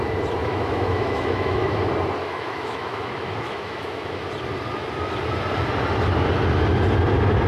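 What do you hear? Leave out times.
Twin-engine widebody jet airliner's turbofans spooling up to takeoff power.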